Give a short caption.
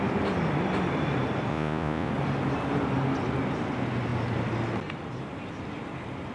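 Steady rush of a shallow river running over rocks, under a low engine hum whose pitch wavers and glides.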